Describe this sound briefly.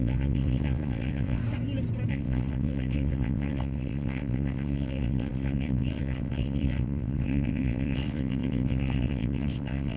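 Steady engine and road drone inside a moving car's cabin, with a voice faintly over it.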